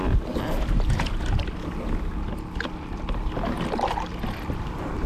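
A hooked fish splashing and thrashing at the water's surface beside a kayak, with a few sharp clicks and knocks and wind rumbling on the microphone.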